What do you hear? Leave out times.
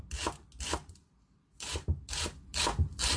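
Chef's knife slicing the white part of a Korean leek into rounds against a wooden cutting board.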